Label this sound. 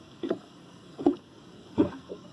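water lapping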